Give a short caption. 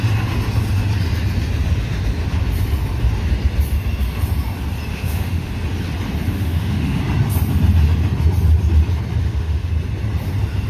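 Double-stack intermodal freight train's container-laden well cars rolling past: a steady rumble of steel wheels on the rails.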